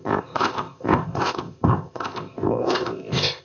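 A record's beat played through a DJ mixer, cut in and out by quick crossfader movements into short bursts, about two or three a second.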